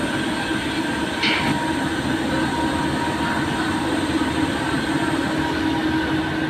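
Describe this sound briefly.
Steady mechanical drone and rumble of a roll-on/roll-off ferry's machinery as its inner bow ramp lowers behind the opened bow doors.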